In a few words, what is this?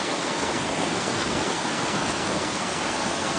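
weir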